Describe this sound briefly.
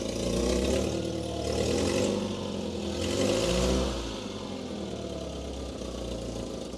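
UAZ 452 Bukhanka's four-cylinder petrol engine idling with healthy oil pressure, an engine the owner judges healthy after a good compression test.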